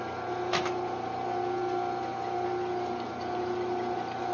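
Metal lathe running with a steady motor hum and gear whine while a drill bit in the tailstock chuck is hand-fed into a steel pin, opening the hole to tap-drill size. A single sharp click comes about half a second in.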